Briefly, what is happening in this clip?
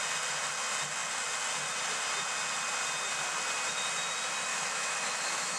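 Homemade jet engines running with a loud, steady rushing noise.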